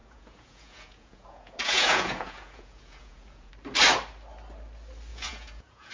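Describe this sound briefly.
A metal spade scraping across concrete and scooping and tossing loose gravel from a pile.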